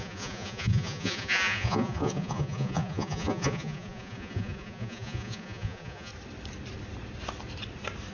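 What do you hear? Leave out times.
Plastic RV toilet flush pedal with a 3D-printed insert being handled and turned: light clicks, taps and rubbing.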